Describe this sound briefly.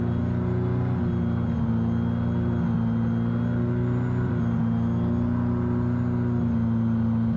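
The Wankel rotary engine of a Schleicher ASG 32 Mi self-launching glider runs loud and steady at climb power, heard from inside the cockpit. The on-screen captions call it faltering, with thrust dropping, shortly before it quits.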